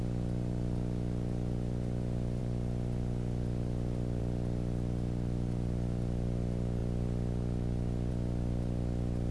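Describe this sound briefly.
Steady electrical hum with a layer of hiss, unchanging throughout, with no programme sound over it.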